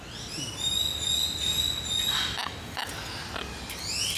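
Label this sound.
macaw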